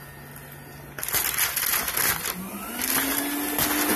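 Vacuum cleaner motor running with its shampoo spot-cleaning tool. About a second in, loud crackly suction noise sets in as the nozzle pulls up water. Past the middle the motor's pitch rises and then holds steady.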